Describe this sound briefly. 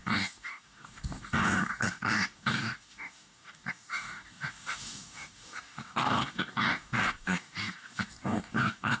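A small dog growling in short, repeated bursts with brief pauses between them, while play-fighting with a person's leg.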